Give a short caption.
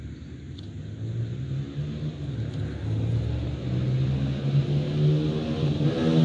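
A motor vehicle's engine running, growing steadily louder as it comes closer.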